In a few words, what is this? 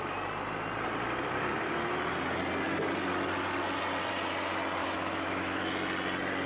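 wheel loader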